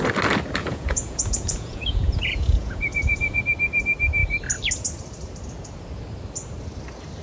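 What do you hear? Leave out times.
Small birds singing in woodland.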